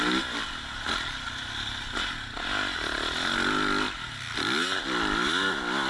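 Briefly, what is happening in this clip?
Dirt bike engine revving hard and easing off again and again as the bike is ridden around a motocross track, its pitch climbing in repeated runs and dropping back between them.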